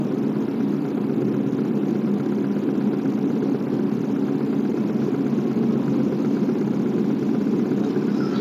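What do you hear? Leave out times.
Steady low hum of a car heard from inside the cabin, the engine running at an even pitch with no revving.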